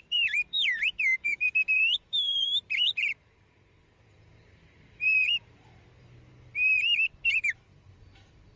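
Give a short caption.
Oriental magpie-robin singing.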